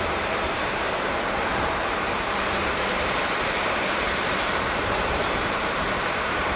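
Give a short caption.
Boeing 787-9 airliner's jet engines at takeoff power, a steady roar as the plane climbs away after liftoff.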